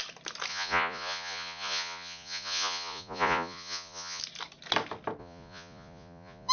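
Crinkling and crackling of clear plastic battery packaging being torn open and handled for about five seconds, to get at a set of AA batteries. Near the end, a quick run of short, high-pitched chirping squeaks begins.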